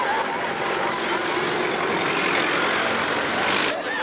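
A steady motor-vehicle engine running nearby, under a crowd talking, cut off abruptly near the end.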